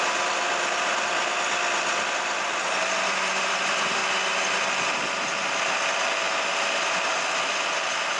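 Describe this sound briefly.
A truck engine running steadily.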